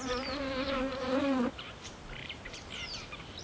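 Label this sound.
insect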